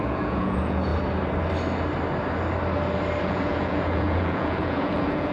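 Steady low rumble and hum of a transit vehicle running at a station platform, the low hum swelling about a second in, with no sudden events.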